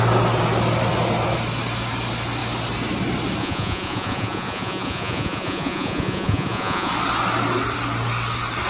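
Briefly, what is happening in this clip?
Pressure washer spraying a high-pressure jet of water onto a jet ski's fibreglass hull and seat: a steady hiss of spray over a steady low hum.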